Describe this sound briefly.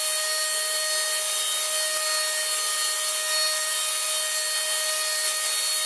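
A steady, even hiss that holds the same level throughout, with a faint hum of thin tones underneath.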